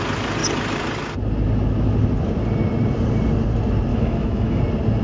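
Car driving along a road, a steady deep rumble that sets in abruptly about a second in, after a brief steady hiss.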